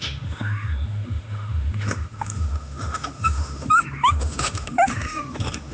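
Newborn puppies squeaking and whimpering: many short high cries that slide up and down in pitch, the loudest about three and a half and four and a half seconds in, with a few sharp clicks and scratches.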